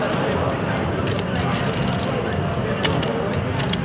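Poker chips clicking faintly and irregularly as players handle their stacks at the table, over a low murmur of room noise.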